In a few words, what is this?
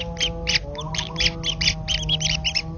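bird chicks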